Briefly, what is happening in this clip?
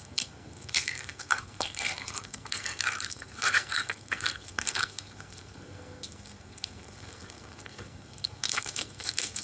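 Blue glitter slime squished and pulled out of a thin clear plastic container by hand: irregular bursts of crackling and tearing noise with sharp clicks, broken by quieter pauses.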